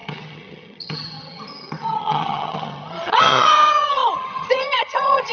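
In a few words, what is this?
shrieking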